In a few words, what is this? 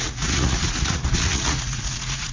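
plastic mailer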